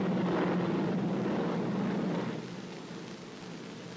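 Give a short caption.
Steady drone of the piston engines of twin-engine bombers flying overhead in formation.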